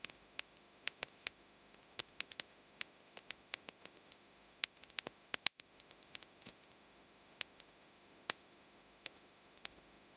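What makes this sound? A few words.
campfire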